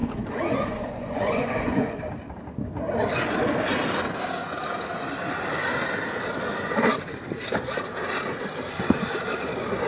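Radio-controlled monster truck driving over loose dirt, its motor and tyres making a steady noisy rush from about three seconds in, with a few short knocks.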